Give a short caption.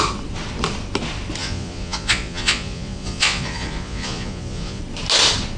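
Batteries and the plastic battery cap of a handheld megaphone being handled: a series of sharp clicks and knocks as the cells are seated and the cap is pressed shut and its metal clasp closed.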